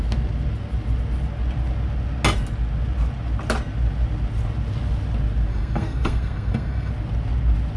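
A steady low rumble under a few sharp clicks and knocks of a metal bowl and a spatula against an aluminium saucepan, as flour is tipped into the pan and then stirred; the two loudest knocks come a little before the midpoint.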